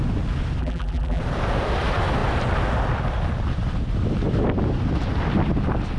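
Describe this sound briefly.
Loud wind buffeting on the microphone of a camera carried by a moving skier.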